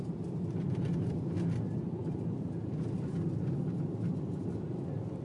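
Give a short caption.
Car engine and tyre noise on a snow-covered road, heard from inside the cabin at speed: a steady low drone, with a few brief clicks and rattles.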